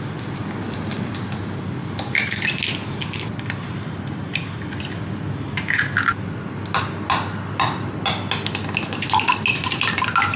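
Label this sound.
frying pan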